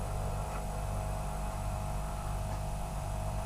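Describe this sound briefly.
Steady low electrical mains hum with a faint hiss.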